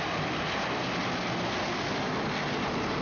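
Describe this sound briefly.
Airbus A330-300's Rolls-Royce Trent 700 turbofans at takeoff thrust as the airliner rotates and climbs out: a loud, steady jet roar.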